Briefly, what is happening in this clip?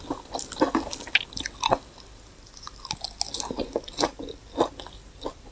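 A person chewing and biting raw leafy greens close to the microphone: many small, irregular crunches and clicks.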